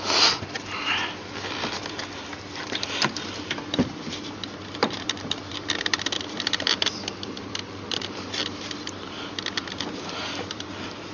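Hands working a car door's plastic wiring connector and trim, giving scattered small plastic clicks and ticks and rustling of the felt door liner, over a steady low hum.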